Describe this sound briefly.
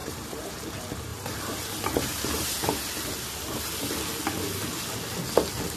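Sliced onions and tomatoes sizzling in hot oil in a kadhai while a wooden spatula stirs them, with occasional knocks of the spatula against the pan.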